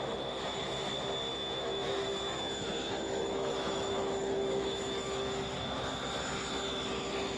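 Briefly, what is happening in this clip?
Rolls-Royce Dart turboprop engines of a Fokker F27 Friendship running with a steady high-pitched whine over a lower hum.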